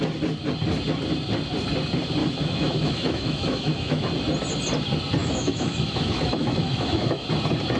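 Steam locomotive working along the line, heard from its footplate: a steady run of exhaust beats, steam hiss and clatter from the running gear and rails.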